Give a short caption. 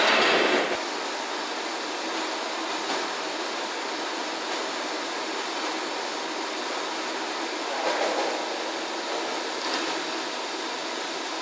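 Heavy-duty Hwacheon CNC lathe turning a convex roll: steady machining noise.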